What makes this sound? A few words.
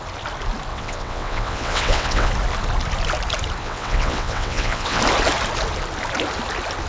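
waves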